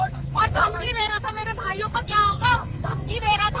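A woman's voice speaking continuously in Hindi over a steady low rumble of street noise.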